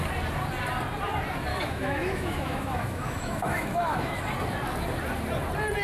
Ln., Sec., Xi’an St., Beitou Dist., Taipei City - Traditional markets